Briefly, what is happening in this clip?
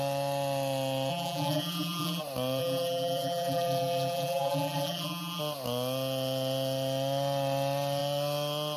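Stihl chainsaw at high revs cutting into a large log, its engine pitch dipping under load and climbing back again and again.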